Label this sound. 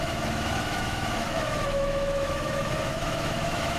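engine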